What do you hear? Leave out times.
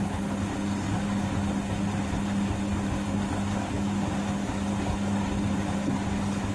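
Arcelik 7103 front-loading washing machine running through its wash cycle, a steady mains hum over a wide rushing noise.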